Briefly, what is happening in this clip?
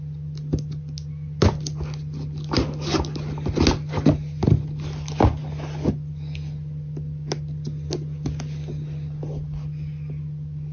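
A cardboard shipping parcel being torn open by hand: packing tape and cardboard ripping and crinkling, with scattered sharp knocks and scrapes. A steady low hum runs underneath.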